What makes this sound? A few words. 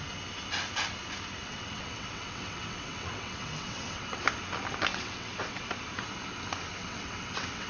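water filling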